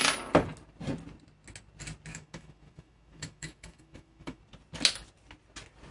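Irregular clicks and clatter of a bit being changed in a DeWalt cordless drill's keyless chuck, with louder knocks near the start and one about three-quarters of the way through.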